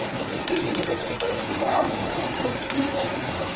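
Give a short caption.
A small servo motor in a home-built organ air-control box ticks and clicks faintly as it slides a white plastic valve plate across an air port.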